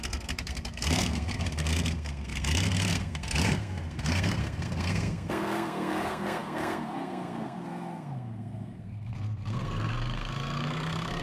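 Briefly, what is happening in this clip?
Muscle-car engine revving hard.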